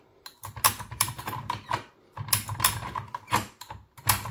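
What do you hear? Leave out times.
Rapid, irregular metallic clicking of a lock pick working the levers of a Fiam Iseo 6+6 lever lock. It comes in bursts with short pauses.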